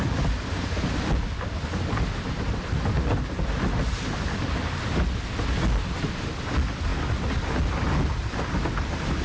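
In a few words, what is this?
wind noise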